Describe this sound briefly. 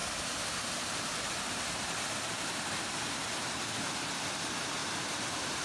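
Small waterfall cascading over rock ledges into a pool: a steady rush of falling water.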